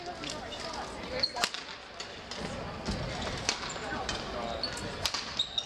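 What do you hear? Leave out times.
Badminton rackets hitting shuttlecocks in sharp, irregular cracks from play on several courts, with shoes squeaking on the hardwood floor, over a murmur of voices echoing in a large gym.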